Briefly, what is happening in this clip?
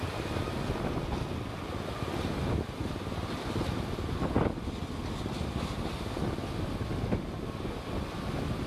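A vehicle driving on a rough road, with heavy wind noise on the microphone and frequent small knocks and rattles.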